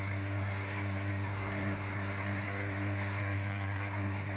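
A steady low hum with a hiss over it, unchanging throughout.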